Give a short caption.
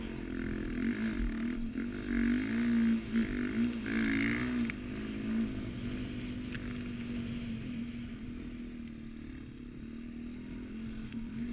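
A KTM dirt bike converted to a snow bike, its engine running under load with the pitch rising and falling over and over as the throttle is worked.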